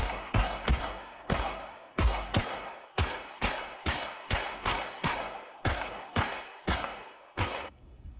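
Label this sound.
pistol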